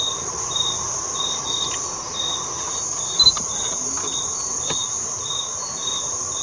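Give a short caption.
Insects stridulating in a continuous high-pitched buzz.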